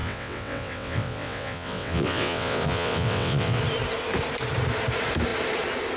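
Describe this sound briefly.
Honeybees buzzing as a mass while they are tipped and knocked out of a wooden bee-vacuum box into a catch box.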